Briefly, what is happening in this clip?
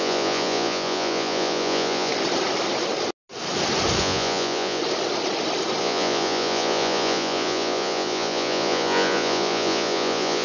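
Steady rain falling on leafy trees and grass, an even hiss of drops.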